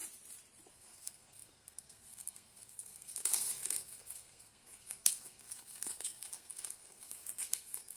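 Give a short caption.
Clear plastic shrink-wrap being torn open and peeled off a paperback book: irregular crinkling and crackling, with a few sharper, louder rips.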